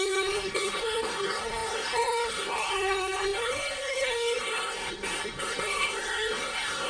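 A bus's telolet horn playing a tune: a run of loud held air-horn notes that step up and down in pitch, each lasting about half a second.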